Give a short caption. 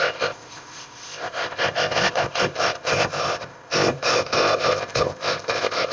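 Serrated drywall jab saw sawing through a sheet of drywall in quick back-and-forth rasping strokes, in several runs broken by short pauses.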